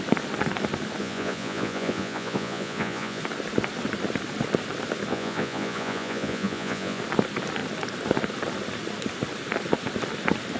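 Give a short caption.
Monsoon rain pouring steadily on forest foliage: a dense, even patter of countless drops.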